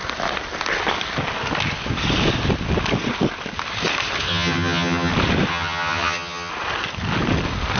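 Ice skate blades gliding and scraping on rink ice, with uneven wind noise on the microphone from the moving camera. The wind is loudest in the middle and again near the end, easing off briefly in between.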